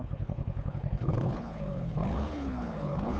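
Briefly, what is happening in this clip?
Kawasaki Z650's parallel-twin engine, on its stock exhaust, idling with an even pulsing beat.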